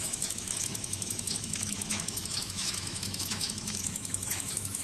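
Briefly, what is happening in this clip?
Horizontal flow-wrap (pillow) packing machine running steadily, wrapping candy bars in film: a continuous mechanical clatter of many quick clicks over a steady hum.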